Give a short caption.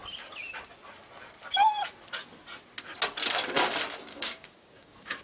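Dog giving many short, high, falling yelps and whines.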